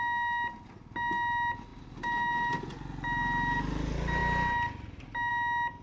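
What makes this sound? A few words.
crossing alarm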